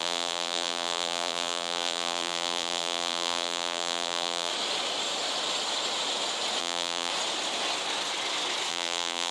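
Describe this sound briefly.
An International 990 haybine cutting hay behind a John Deere 70 tractor, heard from the operator station: the tractor's engine and the mower-conditioner's cutter and reel make a loud, steady mechanical clatter that never lets up.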